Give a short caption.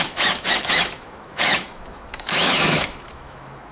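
Chisel work cutting a lock mortise into a wooden door frame.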